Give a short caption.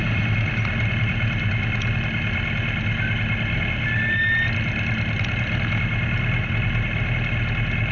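Motorcycle engines on a group ride, the camera bike's own engine loudest, running under way.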